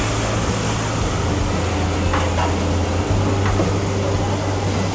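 Steady low hum and hiss of ventilation, with a faint click about two and a half seconds in.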